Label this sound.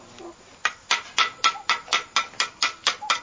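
trowel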